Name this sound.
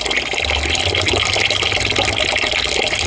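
water tap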